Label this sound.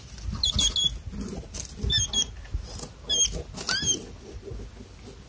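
hedgehog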